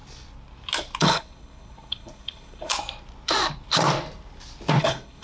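Sharp clicks and knocks of hand tools and metal hardware on a steel safe door, about eight in all, the loudest about three and a half seconds in, as a mounting part for a safe's combination dial is tightened down.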